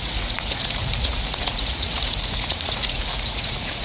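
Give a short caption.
Steady rain falling on garden plants and soil: an even hiss with scattered ticks of single drops landing on leaves.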